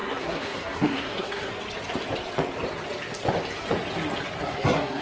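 Footsteps splashing through shallow water on a concrete tunnel floor, several irregular steps over a steady wash of water noise, one sharper splash near the end.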